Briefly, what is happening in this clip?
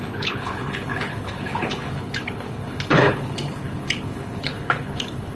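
Metal cutlery clinking and scraping against ceramic bowls, with bowls set down on a stone counter. The sharp clinks come scattered.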